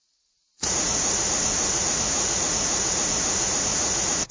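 Steady static hiss on a remotely streamed phone audio feed. It cuts in after a brief total dropout and breaks off in a few clicks near the end.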